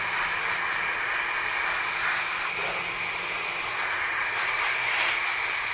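Garden hose shower nozzle spraying water onto soil and plant leaves: a steady hiss.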